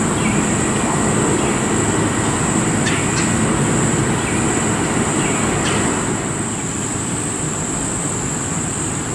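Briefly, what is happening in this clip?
Steady high-pitched drone of insects in the woods.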